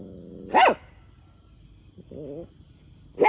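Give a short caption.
A dog barking: a quick run of about five barks.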